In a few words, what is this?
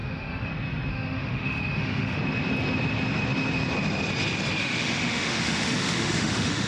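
jet airliner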